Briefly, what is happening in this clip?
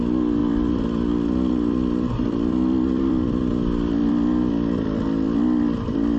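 Dirt bike engine running on a trail ride, its revs rising and falling continually with the throttle, with a couple of brief drops in pitch and level.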